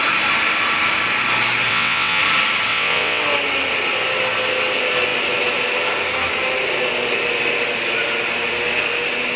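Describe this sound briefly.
Steady whirring machine noise, like a motor running without a break, with a few faint tones that slowly waver up and down.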